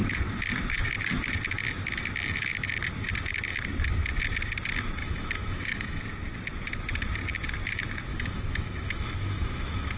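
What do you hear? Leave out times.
Runners of a dog sled sliding over packed snow as a husky team pulls it at speed.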